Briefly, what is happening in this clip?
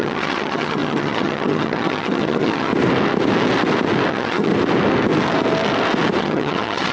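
Aerial firework shells bursting in a dense, continuous barrage: many overlapping bangs and crackles with no break between them.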